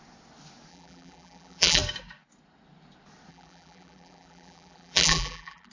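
Two shots from a Hatsan 6.35 mm break-barrel air rifle, heard from the target end: two sharp cracks with a short tail, about three seconds apart, each a pellet striking the paper target.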